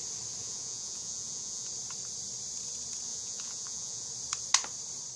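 Small hard clicks and taps from handling a hot glue gun and a paper-wrapped plastic bottle cap: a few faint ones, then sharper clicks about four and a half seconds in. Under them is a steady high-pitched background noise.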